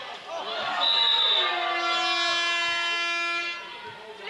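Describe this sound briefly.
Voices shouting and cheering in a large echoing sports hall.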